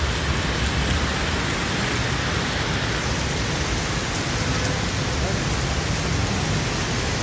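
Heavy monsoon rain pouring steadily onto a wet street, a constant hiss, with motor traffic driving through the water.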